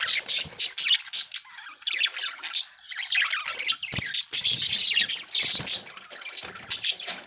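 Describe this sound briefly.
A flock of budgerigars chattering and chirping almost without a break, many quick warbling calls overlapping.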